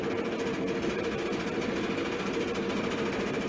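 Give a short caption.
Motor-driven grinding mill (molino) running as mole paste is fed through it: a loud, even mechanical drone at a constant pitch that does not change.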